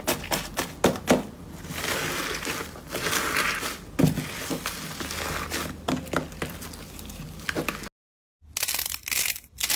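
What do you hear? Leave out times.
Slime pressed and kneaded by hand, crackling and popping.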